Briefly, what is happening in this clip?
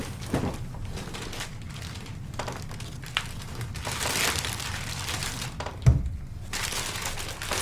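Crinkly packaging rustling in spells as groceries are handled, with a few knocks of items set down on a table.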